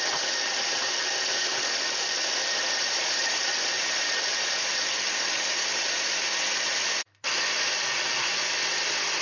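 600-watt electric chopper (a hand-blender motor on a chopper bowl) running at full speed, grinding digestive biscuits, cold butter and walnuts into crumbs. It stops for a moment about three-quarters of the way through, starts again and cuts off near the end.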